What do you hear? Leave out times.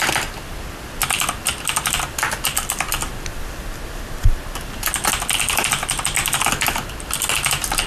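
Typing on a computer keyboard: quick runs of keystroke clicks separated by short pauses.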